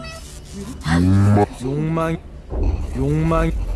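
A person's voice in a few short, drawn-out phrases with slightly bending pitch.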